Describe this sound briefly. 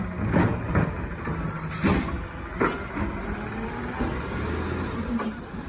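2024 Autocar McNeilus ZR automated side-loader garbage truck running on natural gas as its hydraulic arm grabs, lifts and dumps a recycling cart.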